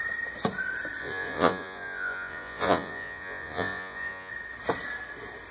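Plastic radiator fan shroud being worked into place in the engine bay: high squeaky rubbing through the first half and sharp knocks about once a second.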